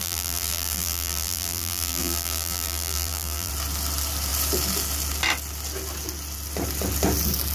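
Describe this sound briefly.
Sliced onions and ginger-garlic paste sizzling in hot oil in a nonstick pan, stirred with a spatula, with a steady hiss.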